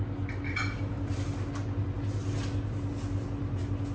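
A rubber spatula working setting egg around a nonstick skillet: faint soft scrapes and a low sizzle over a steady low hum.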